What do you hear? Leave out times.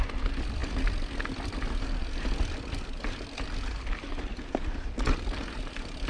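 Mountain bike riding fast over a rocky trail: a steady low rumble with scattered sharp knocks and rattles from the bike.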